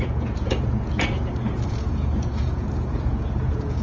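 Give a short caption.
A few faint, sharp clicks of metal tongs against a charcoal kettle grill's cooking grate, over a low steady hum.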